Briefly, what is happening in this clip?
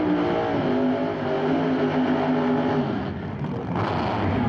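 A Pro Nitrous drag car's big-block V8 running at high revs through a burnout, its rear tyres spinning.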